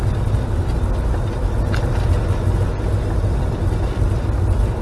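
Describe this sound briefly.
Motorhome engine and road rumble heard from inside the cab while driving.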